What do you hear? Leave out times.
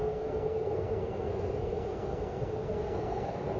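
Keikyu electric multiple unit accelerating away from a station, heard from the driver's cab: the traction motors' whine climbs slowly in pitch over the steady running noise of the wheels on the track.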